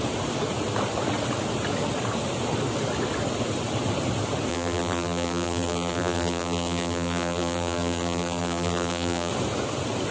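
Stream water running steadily: an even, unbroken rushing noise.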